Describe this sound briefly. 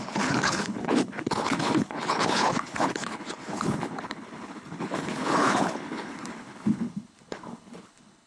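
Rustling and knocking handling noise close to a phone's microphone as the phone is moved about and set down, with several sharp knocks among the rustle.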